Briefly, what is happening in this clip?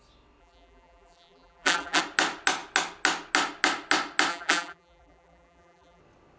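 A chisel struck against the wooden action of a reed organ while the mute strips are freed.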